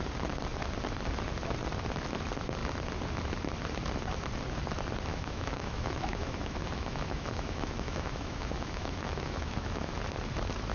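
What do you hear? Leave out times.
Rain falling on a block of snow.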